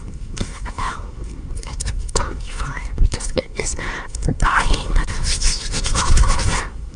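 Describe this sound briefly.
Fast hand sounds close to a microphone: quick clicks and taps from fingers.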